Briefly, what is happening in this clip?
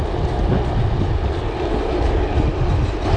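Wind buffeting the microphone and tyre noise from a loaded touring bicycle riding downhill, a steady rushing rumble.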